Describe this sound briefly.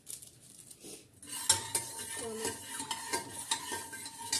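A steel spatula scraping and clinking against the inside of a pressure cooker as food is stirred, with a steady metallic ring.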